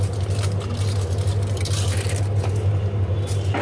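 A steady low hum, like a small electric motor or appliance running, with a few faint clicks and knocks.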